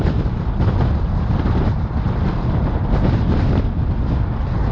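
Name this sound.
wind noise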